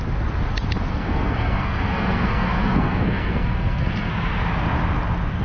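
Storm wind buffeting the microphone of a bike-mounted camera in a heavy low rumble, with the rushing noise of road traffic swelling through the middle.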